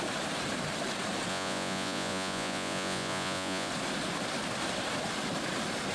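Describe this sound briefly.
Steady rushing noise, even and unbroken, with no distinct events.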